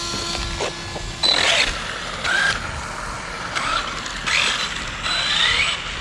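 Arrma Granite RC truck's stock BLX 3200 kV brushless motor whining in several short bursts that rise and fall in pitch as the throttle is blipped.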